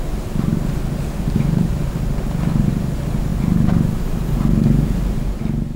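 Tabby cat purring steadily while being stroked, the purr swelling and easing about once a second. It fades away near the end.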